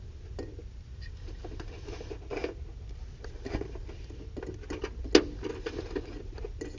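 Hose clamps being tightened with a hand tool on the hose fittings of an aluminum power steering tank: irregular small metal clicks and scrapes, with one sharp click about five seconds in, over a steady low hum.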